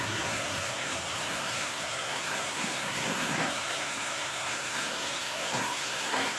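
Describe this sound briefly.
A stream of water falling from a pipe into a fish tank, a steady splashing rush.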